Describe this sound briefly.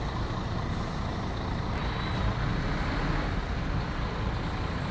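Diesel engine of a Mercedes-Benz O500R 1836 coach running as the bus pulls slowly away, a steady low rumble.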